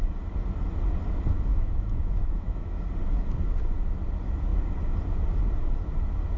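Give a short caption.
Road noise inside a moving car.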